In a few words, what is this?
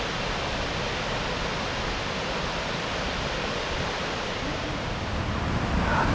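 waterfall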